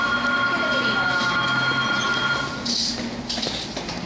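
Aerial ropeway cabin running along its steel cables: a steady, high squealing whine made of several tones, which dies away about three seconds in.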